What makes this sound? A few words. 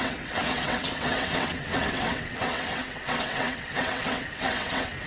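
steam locomotive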